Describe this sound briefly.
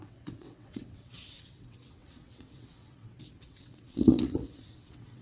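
Sheet of origami paper being folded and creased by hand on a wooden tabletop: scattered crinkles, rustles and sharp creasing clicks.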